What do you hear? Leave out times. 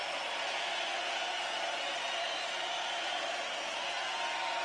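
Large concert crowd cheering and clapping in a steady din between songs.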